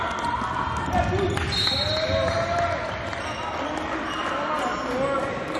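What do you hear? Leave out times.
Basketball game sounds in a gym: a ball bouncing on the hardwood court, sneakers squeaking, and players' shouts, all echoing in the hall.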